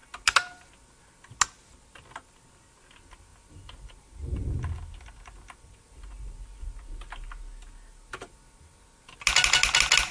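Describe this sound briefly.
Bucklespring keyboard emulator playing sampled IBM Model M buckling-spring keystrokes as keys are pressed. A few scattered clacks come first.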